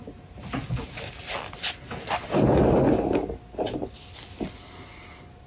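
Handling noises at a work table: a few light knocks and clicks, with a louder, brief rustling scrape about two and a half seconds in.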